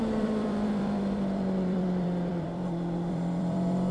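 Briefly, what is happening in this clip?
Honda CB650R's inline-four engine running under way, its revs rising and falling gently with the throttle.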